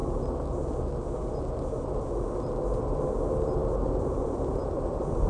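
Steady low rumble of a car driving at road speed, engine and tyre noise heard from inside the cabin by a windscreen-mounted dashcam, with a slight rise in loudness near the end.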